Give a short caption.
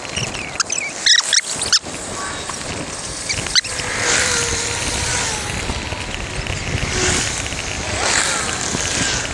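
Riding noise of a bicycle on a snowy, slushy path: a steady hiss of wind and tyres that swells and fades in gusts.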